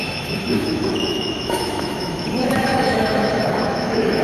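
A cricket chirping in a steady run of quick, even pulses. Two sharp knocks come about a second apart in the middle, racket hits on the shuttlecock in the rally.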